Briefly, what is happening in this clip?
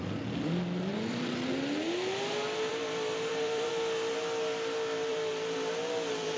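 Mini modified pulling tractor's engine running steadily at the line.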